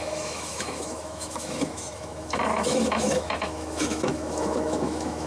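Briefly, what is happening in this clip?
Rotary lawn mower blade and crankshaft turned slowly by hand, spark plug out, while a wooden block is held against the blade tip to gauge a bent crankshaft.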